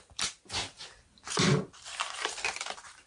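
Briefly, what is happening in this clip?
Foil blind-bag packet crinkling as it is handled and torn open.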